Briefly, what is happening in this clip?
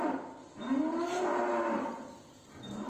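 Cow mooing again and again.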